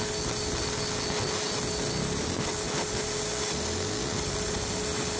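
100 W fiber laser engraver running as its beam ablates a brass Zippo lighter case: a steady hiss with a constant low hum, and one small tick about two and a half seconds in.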